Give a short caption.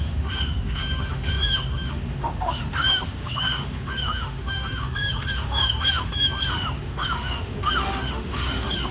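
A flock of seagulls calling.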